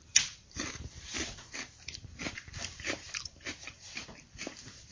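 A person biting into a slice of raw China Jade cucumber with a sharp crunch about half a second in, then chewing it with a run of small crunches.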